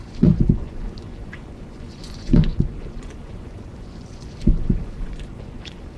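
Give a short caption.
A man chewing a mouthful of deep-fried corn on the cob close to the microphone.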